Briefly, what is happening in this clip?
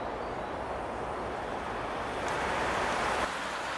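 Steady motorway traffic noise from passing trucks and cars.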